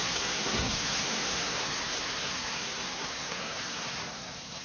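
Heavy rain falling on choppy lake water in a strong wind, a steady hiss with the wind buffeting the microphone. One hard gust about a second in; the hiss eases near the end.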